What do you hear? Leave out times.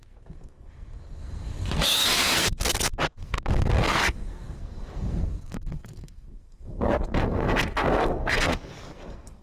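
Wind rushing over the camera's microphone during a rope jump's free fall and pendulum swings.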